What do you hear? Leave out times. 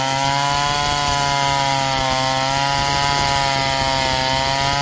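Two-stroke chainsaw running at high revs, ripping lengthwise through a log to cut boards; its pitch wavers slightly as the chain bites.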